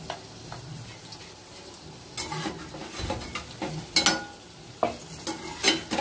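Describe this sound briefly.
Puran poli being rolled out with a wooden rolling pin on a round rolling board.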